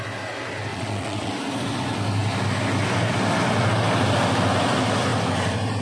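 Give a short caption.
Diesel locomotive hauling passenger coaches past on an elevated track.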